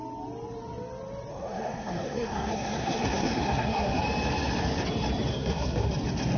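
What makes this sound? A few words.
reach truck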